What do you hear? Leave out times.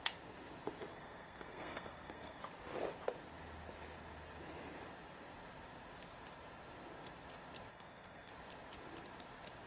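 Hair-cutting shears snipping through wet hair: runs of quick, faint, crisp snips.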